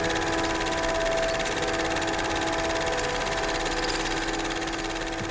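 A held chord fades out over a steady mechanical whir with fast, even ticking, the sound of a film projector running.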